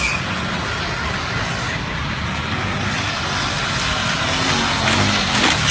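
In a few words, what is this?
motorbike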